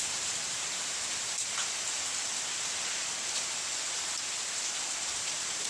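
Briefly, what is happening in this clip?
Heavy rain pouring steadily.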